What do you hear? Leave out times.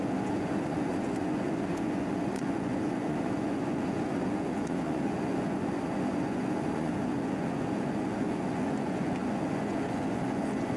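Airbus A310 cabin noise from a window seat beside the wing while climbing out after take-off: the turbofan engines and rushing air make a loud, steady drone with a constant low hum that does not change.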